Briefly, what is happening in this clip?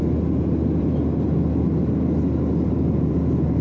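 Steady cabin roar of a jet airliner in flight, engine and airflow noise heard from inside the cabin.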